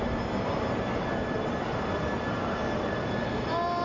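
E3 series Shinkansen train moving slowly along the platform, a steady running noise from its motors and wheels.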